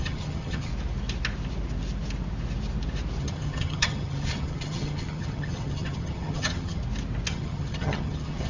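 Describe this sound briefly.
Scattered light clicks and taps of a hand working the brake booster's mounting nuts loose at the firewall, over a steady low hum.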